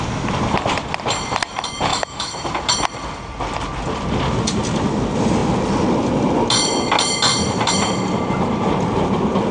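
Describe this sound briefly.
San Francisco cable car running on its rails, with a steady rumble and clatter of the wheels and the cable running in the slot, settling into a low hum.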